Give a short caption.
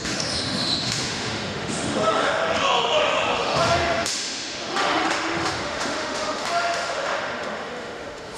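Futsal ball being kicked and bouncing on a wooden gym floor, with players shouting to each other, echoing in a large sports hall.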